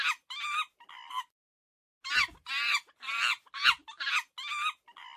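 An animal calling in two bouts of short, high-pitched repeated calls, with a pause of about a second between the bouts.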